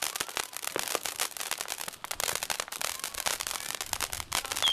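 Ground fountain firework spraying sparks with a dense, rapid crackling. Near the end a high whistle starts up, sliding slowly down in pitch.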